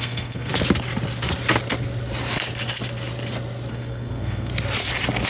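A sheet of origami paper being folded and creased by hand: a few short sharp crinkles around the middle, then soft rustling of the paper sliding and being pressed flat near the end.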